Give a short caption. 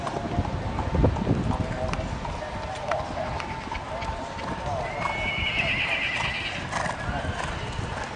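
Hoofbeats of a horse cantering on grass over a show-jumping course, with a few heavier thuds. Background voices can be heard.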